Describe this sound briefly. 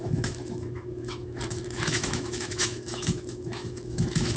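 Two small dogs play-wrestling on a wood-laminate floor: irregular scuffling and quick claw clicks, with panting.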